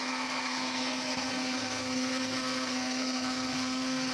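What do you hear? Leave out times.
Electric blender running steadily with an even motor hum, puréeing onions, garlic and honey into a smooth liquid.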